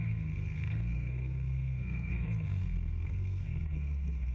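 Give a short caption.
TGB Blade 425 quad's engine running as it is ridden off-road, its pitch repeatedly rising and falling as the throttle is opened and closed.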